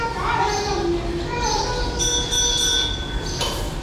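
Voices of people talking in the background, including children's voices, with no clear words. Past the middle, a high steady whistle-like tone sounds for about a second and a half.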